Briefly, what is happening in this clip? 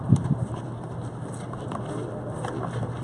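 Small rubber handball being hit by hand and smacking off the concrete walls and floor during a rally.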